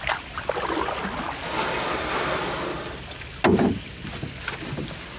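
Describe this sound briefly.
Paddle strokes swishing and splashing in the water beside an inflatable kayak.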